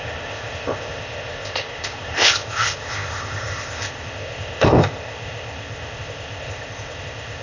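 A few sharp knocks and clunks of hand tools and parts being handled while carburetor bolts are taken off a small motorcycle: a light one about half a second in, a louder one near the middle, and the loudest, doubled, about four and a half seconds in. A steady low hum runs underneath.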